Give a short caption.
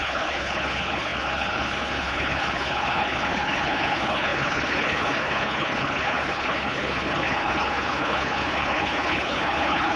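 Massey Ferguson 385 tractor's four-cylinder diesel engine running hard under load on loose dirt.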